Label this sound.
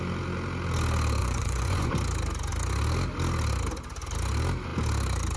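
tractor engine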